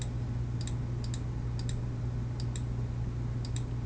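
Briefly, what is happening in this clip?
Scattered computer mouse clicks.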